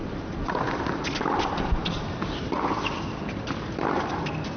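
A tennis rally: the ball is struck by rackets five times, a sharp pop roughly every second and a quarter, with fainter ball bounces and shoe sounds in between.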